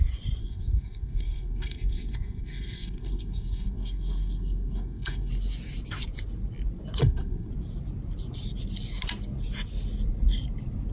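Real Steel T101 Thor folding knife being flipped open and snapped shut in the hand, giving three sharp metallic clicks about two seconds apart, the middle one the loudest. Light rubbing of fingers on the carbon-fibre handle runs between the clicks.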